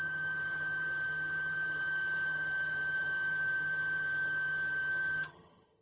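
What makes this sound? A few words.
milling machine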